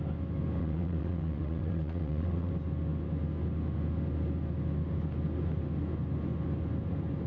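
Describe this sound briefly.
Steady cabin noise of an Airbus A321-231 in flight, heard inside the cabin over the wing: the deep, even drone of its IAE V2500 turbofans and the airflow, with a steady hum throughout.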